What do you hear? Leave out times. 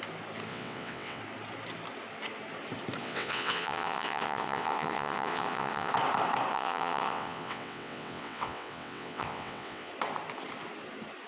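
Quick runs of light clicking and tapping from a small plastic cup as baking soda is tapped out of it into a plastic funnel.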